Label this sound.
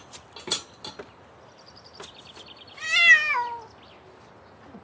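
cat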